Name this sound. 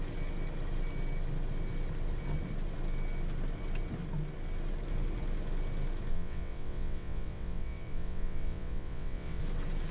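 reversing alarm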